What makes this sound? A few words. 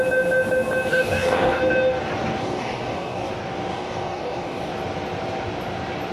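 train door chime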